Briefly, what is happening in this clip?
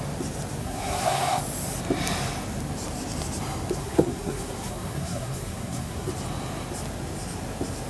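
Marker pen writing on a whiteboard: scattered squeaks, scratches and small taps as words are written out, over a steady low hum.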